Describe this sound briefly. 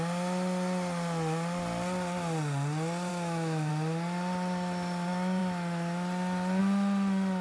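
Kawashima two-stroke chainsaw running at high revs while cutting into the base of a tree stump, its pitch wavering up and down as the chain bites into the wood.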